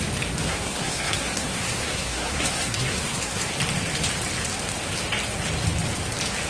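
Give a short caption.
Steady rain falling.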